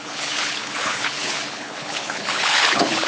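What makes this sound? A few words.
waves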